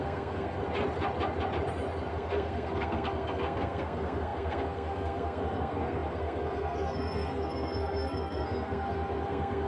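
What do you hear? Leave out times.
A 1500 HP diesel locomotive runs along the track, its engine droning steadily.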